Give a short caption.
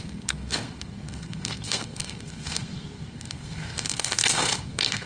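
Blue icing slime made with fake snow being pressed, stretched and pulled apart by fingers.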